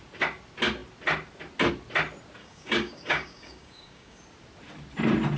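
A run of about eight sharp knocks, roughly two a second, stopping about three seconds in; near the end a louder, longer sound with a steady low pitch.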